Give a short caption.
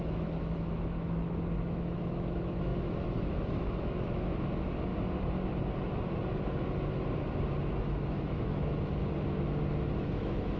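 A Toyota Yaris Verso's 1.3-litre four-cylinder petrol engine pulls hard under full throttle at high speed. It is heard from inside the cabin over steady road and wind noise, and its note rises only slowly as the car climbs from about 130 to 180 km/h.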